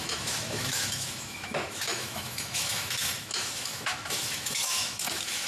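Irregular metallic clicks and clinks of hand tools working on motorcycle wiring, as wires are cut and handled. There is a cluster of louder clicks about four and a half seconds in.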